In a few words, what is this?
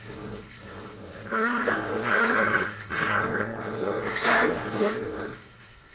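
puppy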